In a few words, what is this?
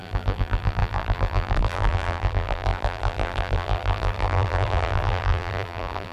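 fireworks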